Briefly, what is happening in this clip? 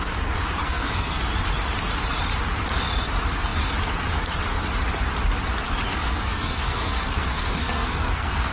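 Steady rain-like background noise with a deep rumble underneath and faint high chirps now and then.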